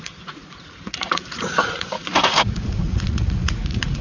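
Small kindling fire, freshly lit with birthday candles, crackling with scattered sharp snaps and pops from about a second in, joined by a low rumble near the end.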